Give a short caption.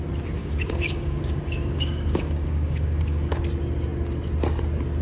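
Tennis ball struck by racquets in a doubles rally on a hard court.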